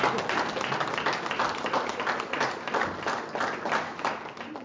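Wedding guests applauding, a room full of hand clapping that thins out and fades toward the end before cutting off.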